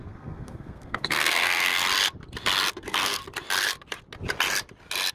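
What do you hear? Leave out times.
Milwaukee cordless impact wrench hammering lug nuts onto a wheel hub.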